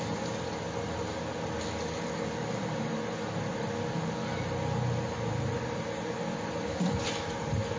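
Steady fan-like mechanical hum, with a few soft clicks and a couple of sharp knocks about seven seconds in as shredded cabbage and carrots are slid off a plate into a pot of broth.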